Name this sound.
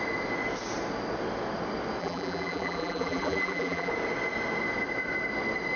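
subway train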